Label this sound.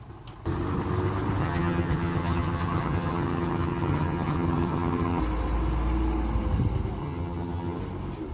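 bus engine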